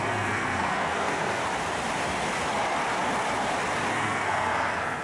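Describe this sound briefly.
Steam-hauled passenger train pulling out of the station.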